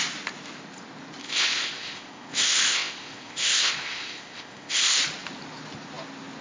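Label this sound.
rake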